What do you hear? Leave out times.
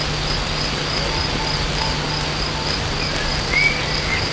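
Crickets chirring faintly and continuously in a high, evenly pulsing trill, over a low steady hum.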